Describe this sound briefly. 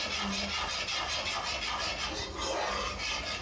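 Metal spoon scraping continuously around a steel kadhai as boiling sugar syrup is stirred, a rhythmic rasping in quick even strokes. The syrup is being cooked down with a little ghee into tagar, the grainy sugar base for besan laddu.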